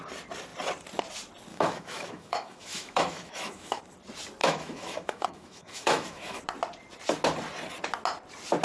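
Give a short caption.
Block of ski paraffin wax rubbed onto a cross-country ski's plastic base, with irregular sharp knocks and short scrapes as the block strikes and drags across the base.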